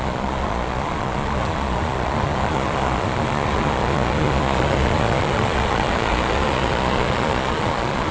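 Freightliner Class 66 diesel-electric locomotive running light engine, its two-stroke V12 diesel running with a steady low drone as it approaches slowly, a little louder in the middle.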